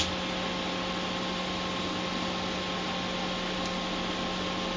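Steady machine hum with a couple of faint steady tones in it, and one sharp click just after the start.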